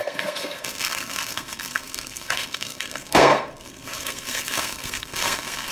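Air-filled plastic packing crinkling as it is squeezed in the hands, then bursting with one loud pop about halfway through.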